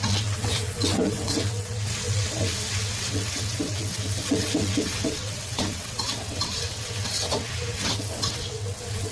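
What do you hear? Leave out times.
Noodles stir-frying in a wok: a steady sizzle with a metal spatula scraping and clacking against the pan again and again as the noodles are turned and tossed.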